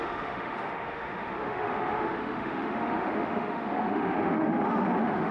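Jet engines of an airliner climbing out after takeoff: a steady rushing noise that swells slightly about four to five seconds in.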